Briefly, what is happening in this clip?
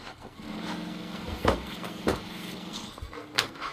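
Sewing-workshop noise.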